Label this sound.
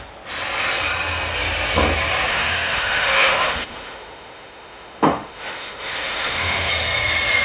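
hand plane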